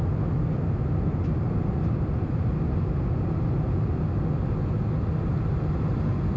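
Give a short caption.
Cabin noise of an Airbus A319 in flight, heard from a seat over the wing: a steady, deep drone of the jet engines and rushing air, with no change in level.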